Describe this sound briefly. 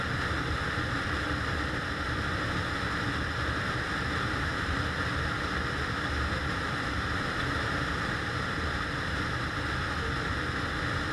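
Steady wind rush over the microphone with the engine of a SYM Joymax GTS 250 EVO maxi-scooter running at an even cruising speed on the open road.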